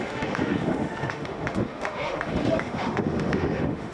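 Indistinct voices calling out across an open-air soccer field, with irregular sharp clicks over a steady outdoor background noise.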